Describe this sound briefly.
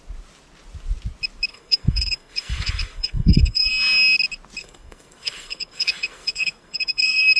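Metal detector giving short high beeps in quick runs over a target in a freshly dug hole, among low thumps and rustling from digging in the soil. The target is a horse-harness ornament.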